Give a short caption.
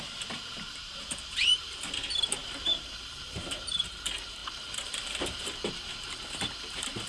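Canaries in breeding cages giving short chirps now and then, over scattered small clicks and taps.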